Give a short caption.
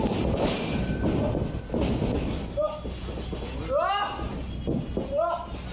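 Wrestlers' bodies landing on the ring mat.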